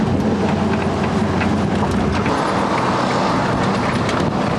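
Vehicle engine running with wind rumbling on the microphone, as heard riding in an open vehicle. The sound is steady and loud, with a low hum and scattered small clicks and knocks.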